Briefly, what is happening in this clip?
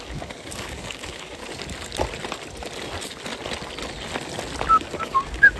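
Footsteps and stroller wheels crunching on a gravel driveway.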